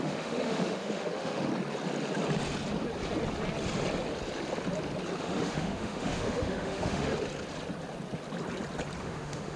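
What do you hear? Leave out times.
Fast river current rushing and splashing steadily around the wading angler, with some wind buffeting the microphone.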